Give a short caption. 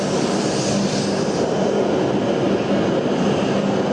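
W7 series Shinkansen train pulling slowly into the station close by, its wheels and running gear giving a steady rumble.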